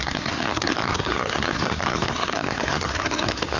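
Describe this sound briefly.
Heavy, steady rain falling, with many sharp drop hits close by.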